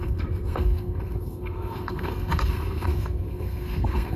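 Cats' claws and bodies scratching and rustling on a corrugated cardboard scratcher. It comes as faint, scattered scrapes and clicks, the sharpest about halfway through.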